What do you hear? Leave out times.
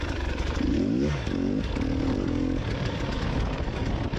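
A 300 cc two-stroke enduro motorcycle ridden along a trail.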